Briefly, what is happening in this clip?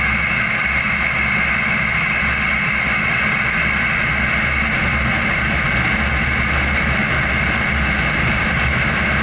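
Turbine engine of a radio-controlled CARF Viper model jet in flight, running with a steady whine and rushing air, heard from a camera on the plane's belly. A low, uneven rumble of wind buffeting on the microphone lies under it.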